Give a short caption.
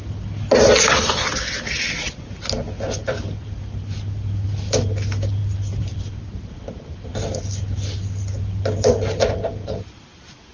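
A sticker peeled off a plastic sticker sheet with tweezers and laid onto a paper planner tab: crinkling and peeling of the sheet, small ticks of the tweezers and paper being handled.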